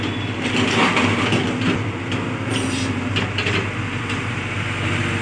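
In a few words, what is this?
excavator engine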